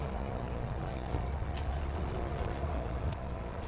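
Steady low rumble of an engine running at idle, with a few light clicks and rustles of binder pages being handled.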